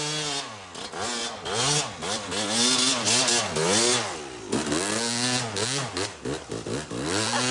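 Yamaha YZ250 two-stroke dirt bike revving up and down over and over as the rider works the throttle climbing a snowy trail. It is loudest around the middle, as the bike passes close.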